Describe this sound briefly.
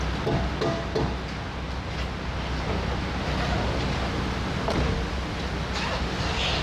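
A series of short, sharp knocks from work on a BMW E36's rear brake and handbrake assembly, coming singly and in quick runs of three or four, over a steady workshop hum.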